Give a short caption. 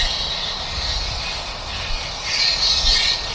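Steady interstate highway traffic noise: a hiss of tyres that swells and fades as vehicles pass, over an uneven low rumble.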